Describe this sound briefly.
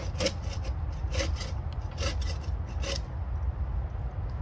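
Bow saw cutting through a wooden stake.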